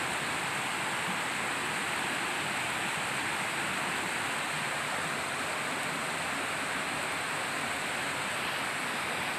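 Heavy downpour: a steady, even hiss of rain that holds at one level throughout.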